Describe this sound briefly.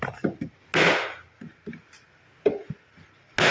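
Sharp wooden knocks and cracks at uneven intervals as the nailed pallet-wood slats of a shipping crate are struck and pried loose with a claw hammer, with quieter scraping and handling of the wood between the blows.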